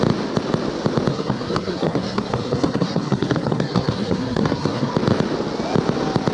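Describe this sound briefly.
Aerial fireworks going off in a rapid, unbroken barrage of bangs and crackling bursts.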